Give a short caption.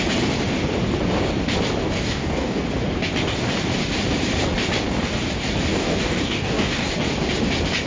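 Wheels of a VT 614 diesel railcar running along the track, heard from an open window: a steady rolling rumble with irregular clickety-clack from the wheels passing over rail joints.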